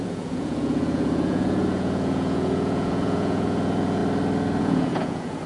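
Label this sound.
motorcycle engine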